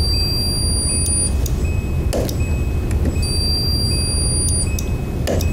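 Handheld trigger-operated spot welder firing twice into a strain gauge's steel mounting flange, each weld a short sharp snap, one about two seconds in and one near the end. A faint high steady tone comes and goes between the welds.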